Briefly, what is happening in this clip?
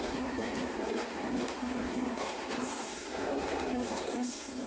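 Express train coaches rolling past close by on the adjacent track: a steady rumble of wheels on rail with repeated clicks as the wheels cross rail joints, and a faint steady wheel whine.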